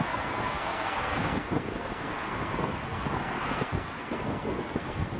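Road traffic passing close by, the tyre and engine noise of cars swelling and fading twice, over wind buffeting the microphone.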